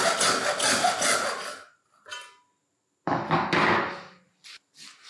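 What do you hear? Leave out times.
Hacksaw cutting through a PVC pipe fitting in several runs of quick strokes with short pauses, with a few light knocks of handling in between. In the last stretch a cut PVC ring is rubbed on sandpaper by hand in steady bursts, smoothing its cut edge.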